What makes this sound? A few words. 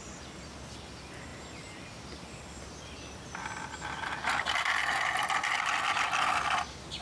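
outdoor ambience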